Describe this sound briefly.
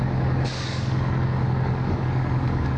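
Fire engine's engine idling steadily beside the hydrant, a constant low hum.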